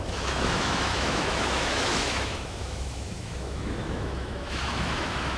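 Small waves washing up on a sandy beach, the surf swelling and fading: one surge from about half a second to nearly two and a half seconds in, another about four and a half seconds in. A low wind rumble on the microphone runs beneath it.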